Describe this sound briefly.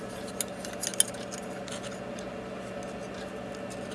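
Light clicks and taps of thin carbon fibre drone-frame plates being handled and slotted together.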